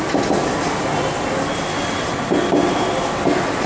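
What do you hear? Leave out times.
Stylus tapping and scraping faintly on an interactive whiteboard's screen as a word is written out, with about half a dozen light taps scattered through.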